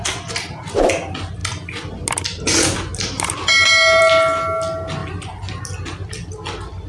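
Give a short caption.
Close-up eating sounds from a person eating curry and rice by hand: wet chewing, lip smacks and clicks, with fingers working food on the plate.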